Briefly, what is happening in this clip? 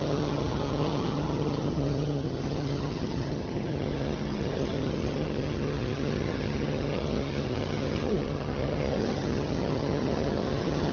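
Ocean surf breaking against a rocky lava shoreline, a steady heavy wash of water with wind buffeting the microphone.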